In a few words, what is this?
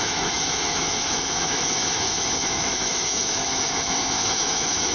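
pulling engine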